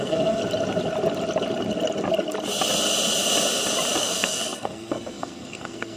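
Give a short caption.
Underwater sound of a scuba diver's regulator.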